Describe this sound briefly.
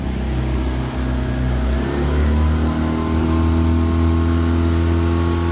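A 15 hp Mercury outboard motor pushing a small aluminium boat under power.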